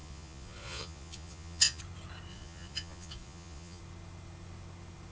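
Metal spoon clinking against a ceramic mug: one sharp clink a little under two seconds in, with a few lighter taps around it, over a steady low hum.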